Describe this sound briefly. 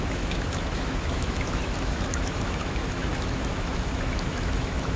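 Rocky stream running steadily over stones in small cascades, a continuous rush of water.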